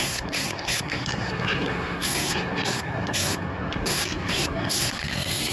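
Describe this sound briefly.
Aerosol spray paint can hissing as paint goes onto a wall: mostly short bursts, with a few longer steady sprays.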